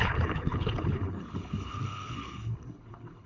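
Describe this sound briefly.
Scuba diver's exhaled bubbles heard underwater.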